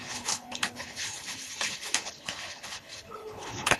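Cardboard packaging of a non-stick tawa being tipped and shaken to work the pan out: rustling and scraping with scattered knocks and taps, the loudest about one and a half and three and a half seconds in.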